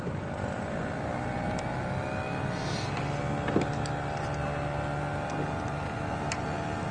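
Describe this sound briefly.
Motorboat engine running steadily.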